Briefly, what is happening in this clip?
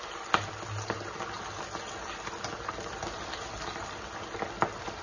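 Hot oil sizzling and crackling steadily as pork meatballs deep-fry in a pot.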